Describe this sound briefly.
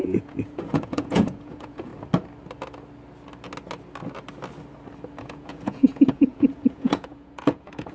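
Irregular plastic clicks, taps and knocks of a power window switch and its wiring connector being handled and pushed into the switch opening of a door panel.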